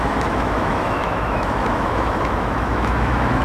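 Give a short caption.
Steady outdoor background noise: an even rush with a low rumble underneath and a few faint clicks, with no clear single source standing out.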